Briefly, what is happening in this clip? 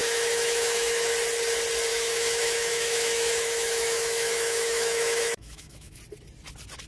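Electric belt grinder and bench grinder sanding a knife's wooden handle, a loud steady grinding noise.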